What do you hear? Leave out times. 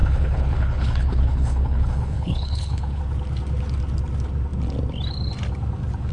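A steady low engine drone, loud and unbroken.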